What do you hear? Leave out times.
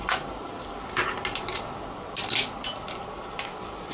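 Sharp, irregular clicks and taps of small plastic art tools being handled: a paintbrush put down and a Posca paint pen taken up, about eight clicks in all.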